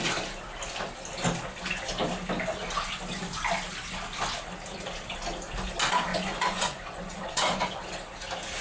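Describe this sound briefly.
A few light ticks of handling.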